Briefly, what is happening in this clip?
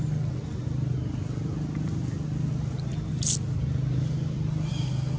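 Steady low hum of an engine running.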